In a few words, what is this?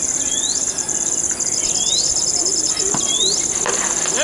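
insects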